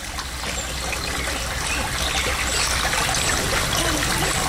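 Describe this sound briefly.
Small brook running across a gravel road.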